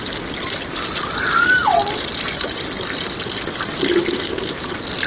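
A thin stream of running water splashes onto hands and potatoes over a steel pan as the potatoes are rubbed clean by hand. A short call that slides down in pitch sounds about a second in.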